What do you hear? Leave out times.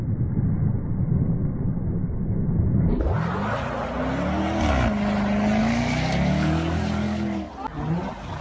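Performance car engines revving hard during burnouts, the revs climbing and dropping again and again, with tyre squeal from spinning wheels.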